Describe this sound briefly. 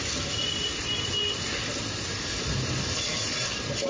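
High-pressure water jet from a hose hissing and splashing onto engine parts, a metal oil sump pan and camshafts, washing them clean during an engine overhaul.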